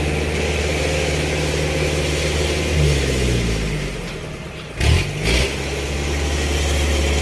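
Kubota rice combine harvester's diesel engine running steadily, then dropping in pitch about three seconds in. Two loud, sharp knocks follow a couple of seconds later, and the engine then runs steady again.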